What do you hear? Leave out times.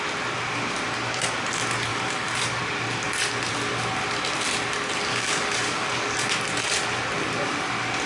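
Stiff plastic packaging being pried and worked open by hand: scattered crinkles and sharp clicks.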